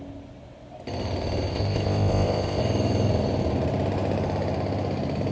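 Robotic descaling arm: a low machine hum, then about a second in its tool head starts working against the concrete with a loud, rapid, steady clatter.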